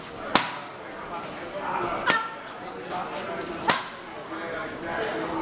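Boxing gloves hitting a trainer's flat punch paddles in pad work: three sharp, loud smacks about a second and a half apart, with a few lighter hits between.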